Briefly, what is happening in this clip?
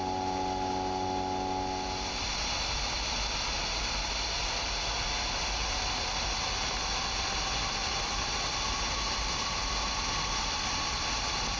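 Ultralight trike's engine and pusher propeller in flight with heavy wind rush on the microphone.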